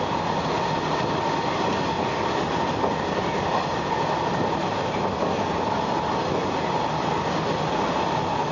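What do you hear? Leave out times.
Sanyo Electric Railway electric train running at speed, heard from inside the car. The wheels rumble steadily on the rails under a steady hum.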